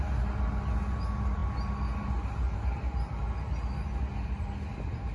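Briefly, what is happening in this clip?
Canadian Pacific diesel freight locomotives passing close by.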